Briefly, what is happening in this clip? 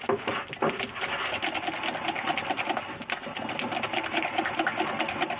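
Wire balloon whisk beating softened butter in a glass bowl by hand: fast, rhythmic scraping and clinking of the wires against the glass.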